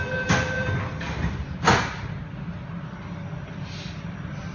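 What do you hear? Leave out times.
East Rail line train's door-closing warning.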